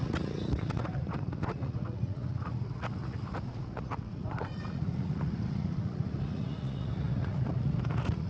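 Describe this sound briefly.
Motor scooters and other traffic running at close range in slow, crowded street traffic, a steady engine hum with noise that sounds like wind on the microphone. Scattered sharp knocks run through it.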